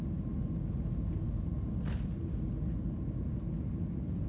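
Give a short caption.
Cabin noise inside a Boeing 737-8 MAX on its takeoff roll and climb-out: a steady low rumble from the CFM LEAP-1B engines at takeoff thrust.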